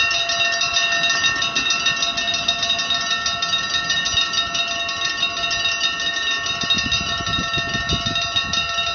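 Dutch level-crossing warning bells ringing continuously with fast, even strikes, signalling that the automatic half-barrier crossing is closing ahead of an approaching train.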